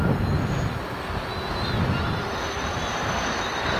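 Articulated street trams running on street track: a steady rumble of motors and steel wheels on rails, mixed with city street noise. The rushing sound swells near the end as a tram passes close.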